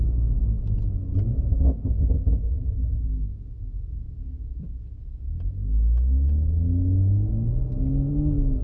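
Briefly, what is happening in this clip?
Toyota GR Supra (A90) engine through an HKS cat-back exhaust, accelerating in three pulls with the pitch climbing and dropping back at each upshift, and easing off to a quieter lull in between, heard from inside the car.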